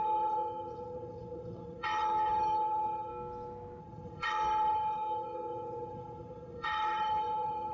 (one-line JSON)
{"title": "Nant, France - Nant bells", "date": "2016-05-01 12:00:00", "description": "The Nant bells at 12. It's a beautiful medieval village.", "latitude": "44.02", "longitude": "3.30", "altitude": "500", "timezone": "Europe/Paris"}